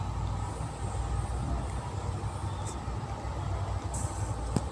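Steady low background rumble, with a faint click about four and a half seconds in.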